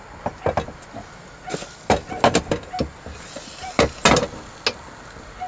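Metal clunks and clatter of Ridge Monkey sandwich toaster pans being handled and turned over on a gas hob, with clusters of sharp knocks about two seconds in and, loudest, about four seconds in.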